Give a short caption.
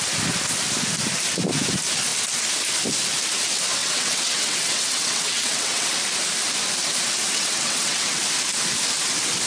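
Heavy rain pouring down in a steady, even hiss.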